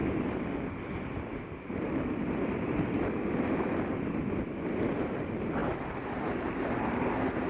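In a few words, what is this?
wind noise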